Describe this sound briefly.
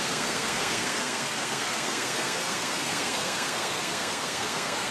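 A waterfall cascading over rock ledges.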